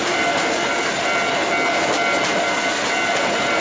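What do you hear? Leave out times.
A Hankyu electric train running close past a level crossing, its wheels clattering over the rail joints. Over it the crossing's warning bell rings steadily.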